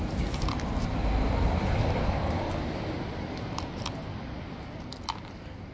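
Low rumble of a passing vehicle, fading away. A few light clicks come after the middle, with a short rustle near the end.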